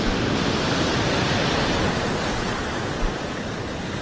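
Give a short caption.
Ocean surf breaking and foaming whitewash washing around the shallows, loud and continuous.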